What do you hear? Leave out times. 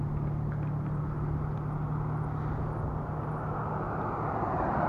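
Wind noise on the microphone while cycling, with a car passing on the road.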